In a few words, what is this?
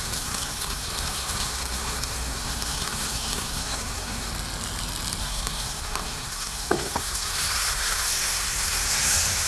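frying food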